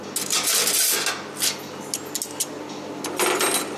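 Plates and cutlery clattering in a series of short, sharp clinks and knocks, bunched into two spells, over a steady low hum.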